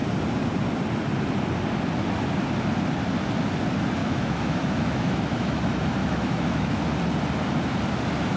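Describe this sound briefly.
Steady rushing roar of a creek in flood, fast high water running without a break.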